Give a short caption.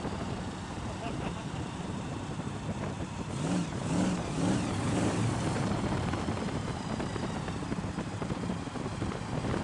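Hot rod V8 engines running as the cars roll past at low speed, over steady road and wind noise.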